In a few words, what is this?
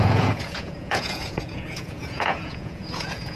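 blacksmith hammer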